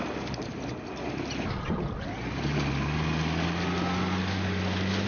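A four-wheel-drive SUV drives past with its engine running steadily, the note rising a little about two and a half seconds in. This follows a couple of seconds of rushing noise with scattered knocks.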